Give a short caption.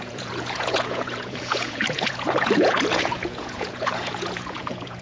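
Kayak paddle strokes in calm water: the blade dipping and pulling through.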